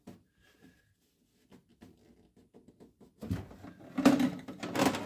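A cloth wiping a vehicle panel clean before sound-deadening foil goes on: a few faint clicks and handling noises, then from about three and a half seconds in a run of quick, loud rubbing strokes.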